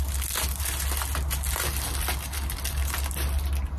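Blue packaging crinkling and crackling in the hands as a small highlighter compact is unwrapped. The sound is faint, with a few sharper crackles scattered through it.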